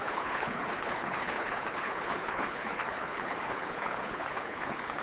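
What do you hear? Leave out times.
Audience applause in a theatre.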